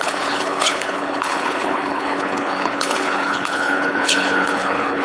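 Pickleball rally: paddles striking the hard plastic ball, a series of sharp pops roughly half a second to a second apart, over a steady low hum.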